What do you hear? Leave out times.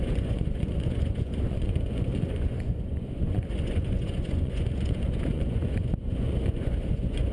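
Wind rushing over a helmet-mounted camera's microphone, mixed with the rumble and rattle of a mountain bike rolling fast down a dirt trail.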